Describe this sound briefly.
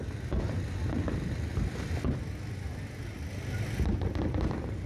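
Aerial fireworks shells bursting.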